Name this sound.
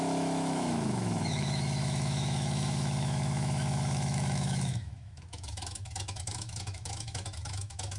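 car engine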